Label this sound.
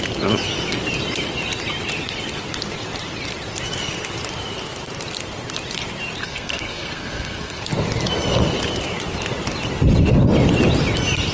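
thunder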